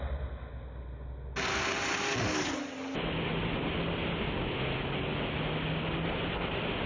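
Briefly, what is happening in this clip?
Two BMW cars, an M340 and a 540, racing side by side at full throttle, heard mostly from a car-mounted camera: a steady engine drone under heavy wind and road rush.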